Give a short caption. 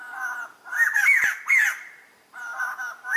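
White-crested laughingthrush giving its laughing call: repeated phrases of rapid notes that rise in pitch through each phrase.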